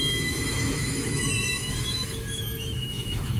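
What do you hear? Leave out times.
Freight train of open steel wagons rolling past on a curve, its wheels squealing on and off in several shifting high-pitched tones over a steady low rumble.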